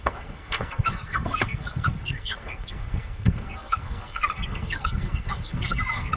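A small flock of young village chickens, about 50 days old, cheeping with many short, often falling chirps while they peck feed from a plastic tray, with scattered sharp pecking taps.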